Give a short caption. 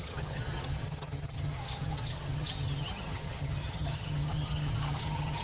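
Insects trilling in a steady, shrill, fast-pulsing chorus.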